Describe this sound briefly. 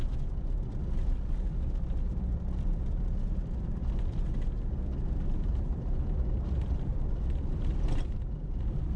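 Steady rumble of a 4x4 being driven along a gravel road, engine and tyres on loose gravel, heard from inside the cab, with a few brief knocks.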